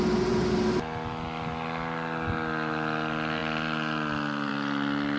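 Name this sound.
drone engine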